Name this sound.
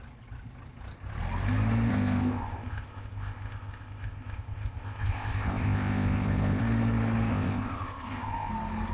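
backhoe engine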